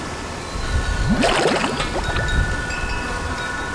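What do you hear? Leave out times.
Chimes ringing, several long tones at different pitches overlapping, over water sloshing in a swimming pool.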